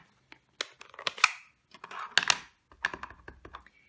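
Plastic ink pad cases and clear acrylic stamp blocks being picked up, opened and set down: several sharp clacks and taps with brief scrapes, then a run of small taps near the end.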